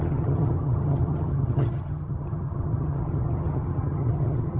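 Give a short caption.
Road noise heard inside a moving car's cabin at highway speed.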